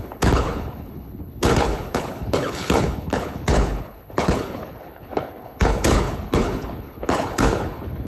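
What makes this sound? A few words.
fireworks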